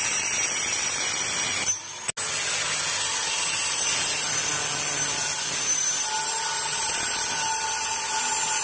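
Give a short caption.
Electric angle grinder running with a steady high whine, its disc cutting the steerer tube of a mountain-bike suspension fork.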